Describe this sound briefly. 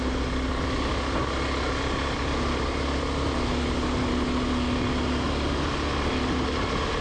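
Motorcycle engine running steadily while the bike is ridden along a hill road, its note wavering slightly, under a steady rush of wind and road noise.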